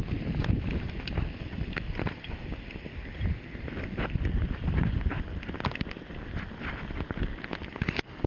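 Hailstones striking the camera and rider as sharp, irregular clicks, a dozen or more, over a steady low rumble of wind on the microphone from riding.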